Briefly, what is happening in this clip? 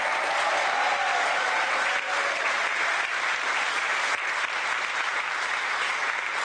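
Audience applauding.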